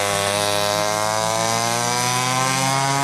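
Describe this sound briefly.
Several vintage 6.1-cubic-inch two-stroke kart engines racing, a high buzz from more than one engine rising and falling in pitch as the karts accelerate, brake and pass.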